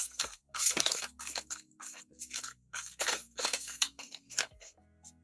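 Oracle cards being shuffled by hand: a quick run of crisp rustling swishes, about three a second, that stops about a second before the end.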